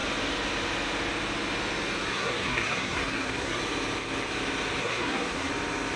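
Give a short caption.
Steady machine-shop noise of a horizontal boring machine at work, its spindle cutting into a loader arm under a stream of coolant.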